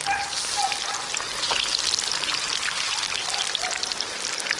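Whole spice-coated fish deep-frying in a pan of hot oil: a steady crackling sizzle.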